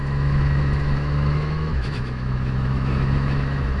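Triumph motorcycle engine pulling hard through an overtake, heard over wind rush on a helmet microphone. Its steady note steps down about two seconds in, then shifts again near the end.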